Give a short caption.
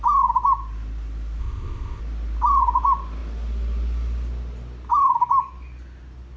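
Zebra dove (merbok/perkutut) calling.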